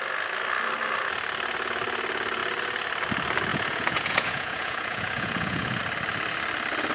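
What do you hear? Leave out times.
DeWalt 20 V cordless reciprocating saw cutting through a fallen tree branch, the blade chattering back and forth in a steady, loud run.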